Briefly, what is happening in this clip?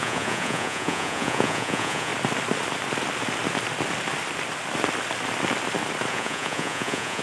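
Steady rain falling on bamboo leaves and leaf litter, an even hiss.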